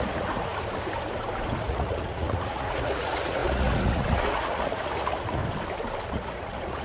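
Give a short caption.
Water splashing and lapping around a small dinghy being taken out from the beach, with a low rumble of wind on the microphone.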